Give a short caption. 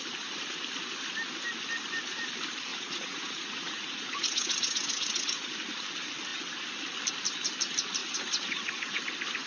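Steady, faint rush of stream water over rocks, with birds calling over it.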